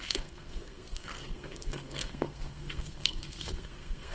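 A person biting into and chewing a piece of pizza dipped in cheese sauce, close to the microphone: irregular small clicks and wet mouth sounds.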